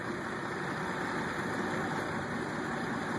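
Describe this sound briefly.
Fishing boat's engine idling, a steady, unbroken drone.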